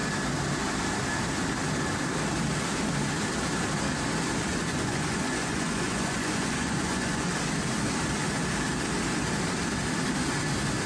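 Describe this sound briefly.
Steady running din of a French fries processing line: motors, roller conveyors and mesh belts, with a thin steady high whine.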